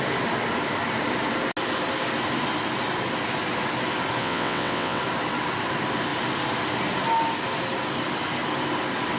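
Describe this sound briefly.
Several stationary steam engines running together with their flywheels, flat belts and pulleys: a steady mechanical clatter and hum.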